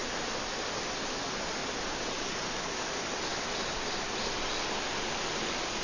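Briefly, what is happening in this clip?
Steady rush of flowing water, an even noise with no break.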